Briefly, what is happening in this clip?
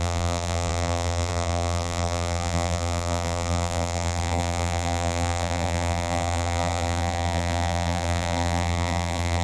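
Tractor engine running steadily to drive the pump for a long-range orchard spray gun, with a steady hiss over it.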